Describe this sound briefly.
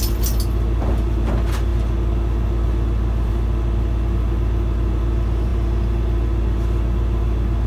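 Steady hum of an air conditioner running inside a converted camper bus.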